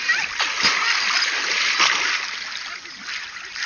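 Lake water splashing as a boy runs through the shallows into the water, dying down after about two seconds.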